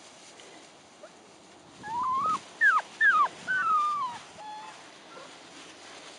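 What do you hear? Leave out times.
Braque du Bourbonnais puppies whining and yipping in short, high calls that come in groups.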